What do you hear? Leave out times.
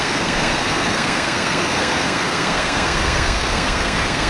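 Steady rush of fast-moving river water.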